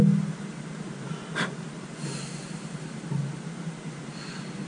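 A short, loud breath or snort from the person at the vise right at the start. About one and a half seconds in comes a single sharp click, then a soft hiss like a breath, over a low steady hum.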